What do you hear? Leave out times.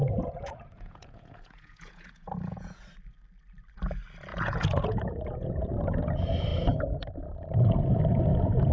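Scuba diver's breathing heard underwater.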